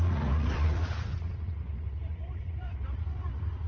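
Side-by-side UTV engine running hard with the tires churning through deep mud, loudest in the first second and a half, then easing to a lower, steady run.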